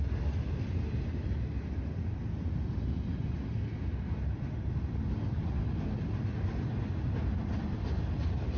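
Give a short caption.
Cars of a long Norfolk Southern freight train rolling past: a steady low rumble of steel wheels on rail.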